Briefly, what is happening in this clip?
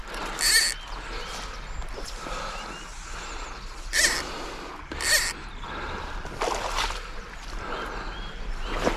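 Rustling and soft steps through long wet grass on a boggy riverbank, with the odd faint bird chirp.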